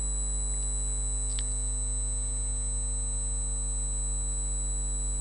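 Steady electrical mains hum and buzz with a thin high-pitched whine over it. A faint click comes about one and a half seconds in.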